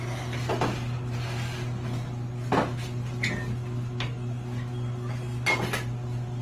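Scattered knocks and clinks of household objects shaken by an earthquake, over a steady low hum; two louder knocks come about two and a half and five and a half seconds in.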